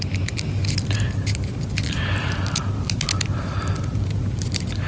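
Small plastic clicks and scraping as a HeroClix figure's stiff combat dial is twisted toward its next click, with a few sharper clicks about two and a half seconds in.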